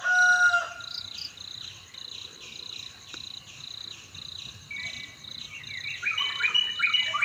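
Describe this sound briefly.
Wild birds calling over a steady, high-pitched insect drone.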